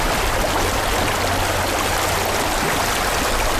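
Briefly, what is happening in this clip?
The San Antonio River's water rushing over rocks: a steady, even rush of flowing water.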